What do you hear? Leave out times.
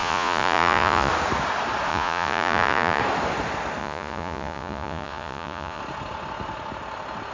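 School bus engine running as the bus pulls out and drives along the road, with tyre and traffic noise that swells and fades a few times.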